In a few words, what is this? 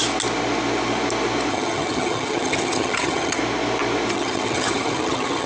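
lock handling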